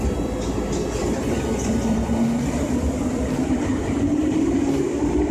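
A JR 185 series electric train accelerating out of the station, its cars rolling past with a low rumble. A whine rises slowly in pitch as it gathers speed.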